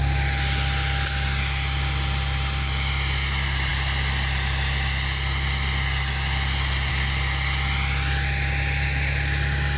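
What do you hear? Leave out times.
The engine of a 1957 International R185 Pirsch pumper fire truck runs steadily while its fire pump throws a high water stream.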